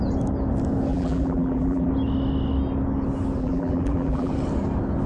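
A steady low hum over a low wind rumble, with a short bird call a little before halfway through.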